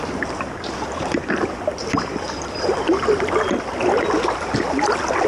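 River water flowing and burbling, with scattered small clicks and taps over it, one sharp click about one and a half seconds in.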